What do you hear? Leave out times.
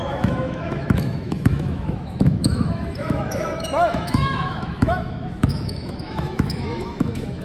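Spectators talking and calling out over a youth basketball game in a gym, with the ball bouncing on the hardwood court.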